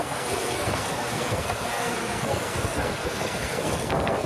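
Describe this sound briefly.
Rescue helicopter's turbine engines and rotor running at full power as it lifts off and climbs away, with a steady high turbine whine over the rotor noise.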